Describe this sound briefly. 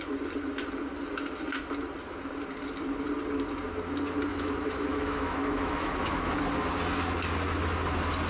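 Wood fire crackling: a steady hiss with scattered sharp pops from the burning logs.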